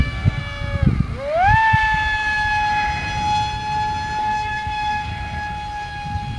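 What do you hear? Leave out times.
Multiplex FunJet RC jet's electric motor and pusher propeller whining in flight.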